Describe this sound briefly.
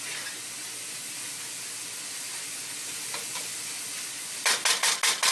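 Ground beef with peppers and onions sizzling in a nonstick frying pan as a spatula stirs it, with a few sharp clicks of the spatula against the pan.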